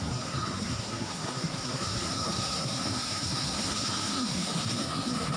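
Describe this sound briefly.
Ocean surf breaking on a beach: a steady rushing with a low rumble.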